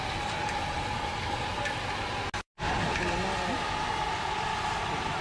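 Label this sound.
motor drone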